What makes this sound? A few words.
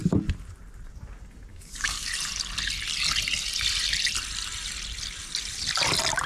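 pouring water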